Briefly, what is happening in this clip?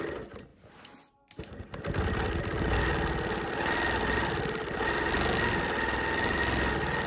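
Longarm quilting machine stitching steadily through the quilt layers.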